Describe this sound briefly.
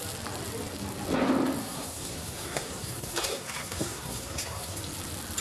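Roti frying in oil on a hot flat griddle.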